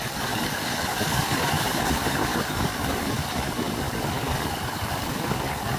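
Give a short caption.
Small sea waves breaking and washing up over a sandy beach, with wind blowing across the microphone as a constant low rumble.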